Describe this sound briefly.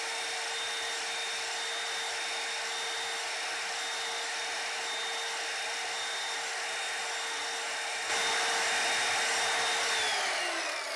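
Electric chop saw motor starting and spinning up to a steady whine, running while it slices a carrot into rounds.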